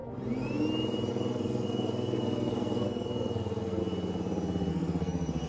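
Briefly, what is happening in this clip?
3D-printed miniature Federal Signal Thunderbolt 1003 siren running on air from a blower. A low droning tone sags slowly in pitch.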